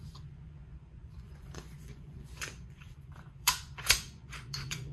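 Sig Sauer P226 X-Five's stainless steel slide being pulled back by hand: a few light metallic clicks, then two sharp clicks about half a second apart as the slide locks open, followed by smaller ticks.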